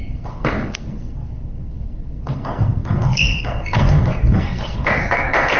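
Table tennis rally: the ball clicks sharply off the rackets and the table, a few hits at first and then quick, irregular hits from about two seconds in. A louder rushing noise joins the clicks near the end.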